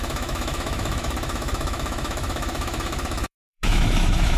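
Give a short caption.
Diesel tractor engines running hard as an Eicher tractor pulls a Swaraj 744 FE three-cylinder tractor that is stuck in mud.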